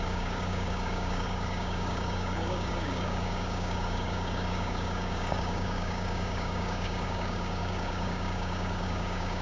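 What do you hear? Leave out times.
Compact tractor engine idling steadily, a constant low hum.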